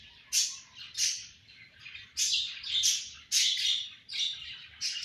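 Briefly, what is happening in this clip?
Pet lovebirds chirping.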